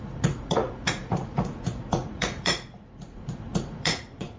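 Metal fork clinking and knocking against a ceramic bowl while mashing avocado: a run of irregular sharp taps, about a dozen, two or three a second, with a short lull about three seconds in.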